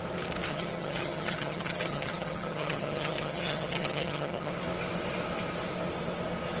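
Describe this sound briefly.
Automatic kitchen towel paper making machine line running: a steady mechanical hum and whir.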